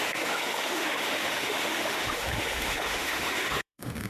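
Water of a small rocky stream running, a steady rush that cuts off suddenly near the end.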